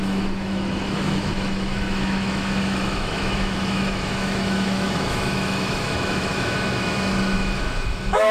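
Comeng electric train's steady electrical hum and whine, with one short horn blast about eight and a half seconds in.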